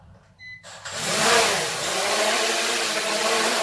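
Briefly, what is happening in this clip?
Small toy quadcopter's electric motors and propellers whirring, the pitch rising and falling in repeated surges as the throttle is worked while it tips and scoots on a bed.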